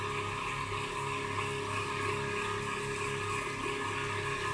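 Crown radio-cassette player's speaker giving out a steady hum and hiss with a low pulse about twice a second as the volume control on the circuit board is touched. Sound getting through when the control is touched points to an open volume potentiometer as the cause of the cut-out.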